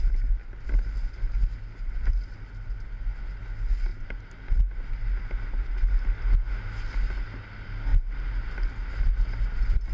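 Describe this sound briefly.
Wind buffeting a helmet-mounted GoPro on a fast downhill mountain-bike descent, with tyre noise on the dirt trail and frequent short clicks and rattles from the bike over bumps.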